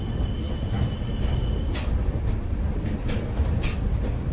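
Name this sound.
train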